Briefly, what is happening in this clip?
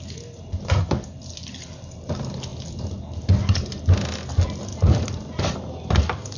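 Hands rubbing marinade into raw chicken pieces in a metal tray: wet squelching with irregular knocks and taps against the tray.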